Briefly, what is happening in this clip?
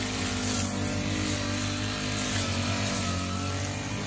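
Motor grass cutter's small engine running, its pitch shifting up and down.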